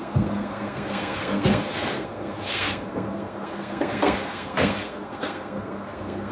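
A bed sheet being shaken out, spread and tugged over a mattress by hand: fabric rustling with a sharp swish about halfway through and several soft thumps as the cloth drops and is pulled.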